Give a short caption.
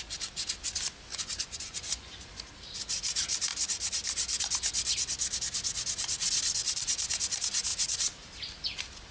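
Hand-sanding a wooden slingshot fork with a small piece of sandpaper: rapid rubbing strokes in three long runs, separated by quieter pauses with a few light clicks.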